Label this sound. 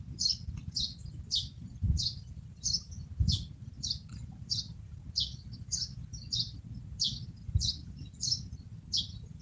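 bird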